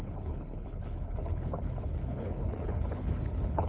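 Steady low rumble of wind buffeting the microphone outdoors.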